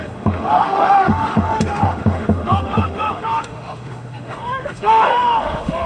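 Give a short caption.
Several voices shouting and calling out at a football game.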